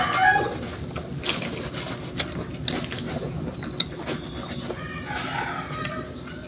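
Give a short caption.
A dog chewing and crunching chicken, with many sharp clicks.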